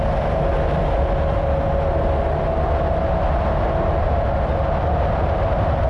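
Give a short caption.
Steady, loud vehicle road noise.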